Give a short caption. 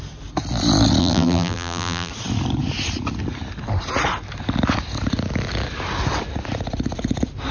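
English bulldog breathing close to the microphone with rough snorts and snuffles in repeated bursts.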